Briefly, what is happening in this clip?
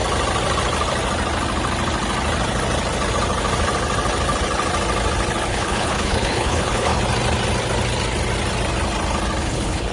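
2016 Hyundai Sonata's engine idling steadily.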